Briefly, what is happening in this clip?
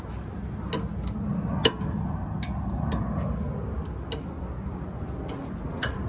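Hand wrench working the bolts on a Nissan 350Z's rear brake caliper, giving short metallic clicks at uneven spacing.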